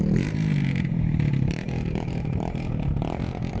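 Motorcycle engine running steadily, its pitch swinging briefly in the first second, with wind rumbling on the microphone.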